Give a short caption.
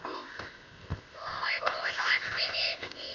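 Children talking while a water-filled plastic soda-bottle rocket on its launch pad is pressurized with air through a hose, with repeated short knocks and splashy noise from the pumping.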